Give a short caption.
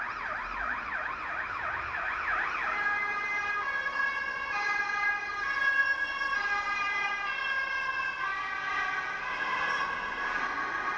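An emergency vehicle's siren on the street below, over traffic noise.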